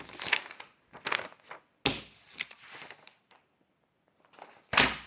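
Loose sheets of printed paper rustling and flapping as they are picked up and shaken, in several separate bursts mixed with dull thumps of handling. The loudest comes about four and a half seconds in.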